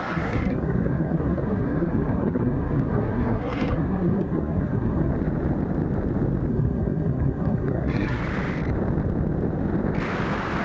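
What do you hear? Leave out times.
Wind rushing over the microphone of a keychain camera on the wing of a gliding RC sailplane: a steady buffeting rumble.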